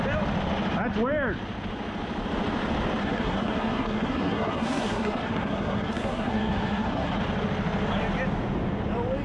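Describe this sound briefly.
Semi-truck diesel engine idling steadily while air is put to the trailer's brake lines, with several short air hisses.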